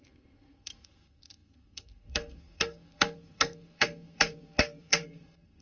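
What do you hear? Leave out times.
A small hammer tapping the metal nameplate onto the cast motor housing of an early-1960s Black & Decker 6-inch bench grinder.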